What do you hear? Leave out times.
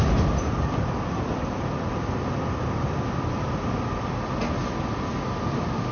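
Inside a tram as it runs along the track.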